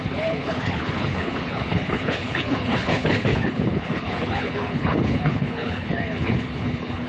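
Running noise of a moving train heard from inside the carriage: a steady rumble with many short knocks and rattles from the wheels and coach.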